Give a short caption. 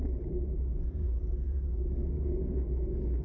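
Steady low rumble of wind buffeting the microphone of a camera on a moving bicycle, mixed with tyre and road noise.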